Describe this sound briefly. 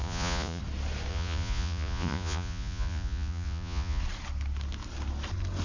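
Clear plastic wrapping rustling and crinkling as it is pulled off a rolled-up inflatable canoe, in swells.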